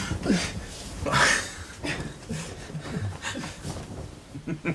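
Two men's breaths and soft chuckles, a few hissy exhales in the first two seconds, then short low voiced sounds and a quick run of chuckling near the end.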